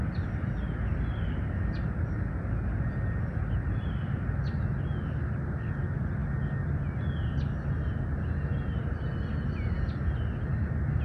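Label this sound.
birds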